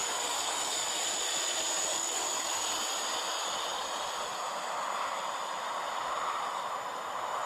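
Gaui 330X-S quadcopter's electric motors and propellers whirring at a distance, a steady hiss-like whine that fades a little as it flies away.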